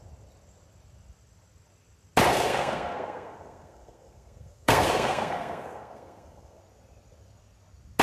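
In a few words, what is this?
pistol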